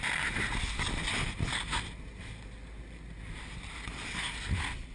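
Wind buffeting and rubbing on the camera microphone for about the first two seconds, then a steadier, quieter low rush of wind and water from a boat under way, with a single thump near the end.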